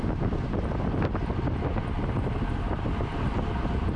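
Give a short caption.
Steady wind rushing over the microphone, as when riding a racing bicycle at speed, with faint steady tones underneath.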